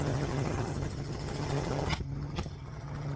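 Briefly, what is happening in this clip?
Helicopter running steadily overhead while rifles fire from it at running hogs.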